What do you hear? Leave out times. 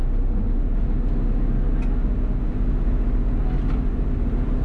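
Bus running, heard from the driver's cab: a steady low rumble of engine and road noise.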